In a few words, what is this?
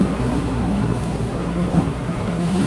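machine hum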